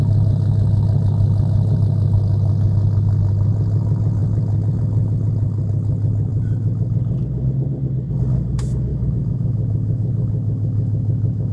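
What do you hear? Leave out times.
2012 Ford Mustang GT's 5.0 V8, breathing through Flowmaster Outlaw mufflers and a JBA off-road H-pipe, idling loud and deep just after a cold start.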